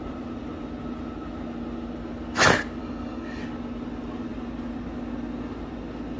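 Steady low hum of a bathroom exhaust fan, broken once, a little under two and a half seconds in, by a brief sharp burst of noise.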